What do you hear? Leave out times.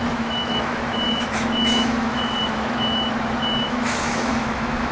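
A bus's engine running steadily.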